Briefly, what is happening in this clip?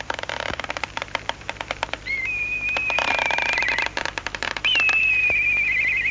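Four high, sustained whistled notes, each ending in a quick warble.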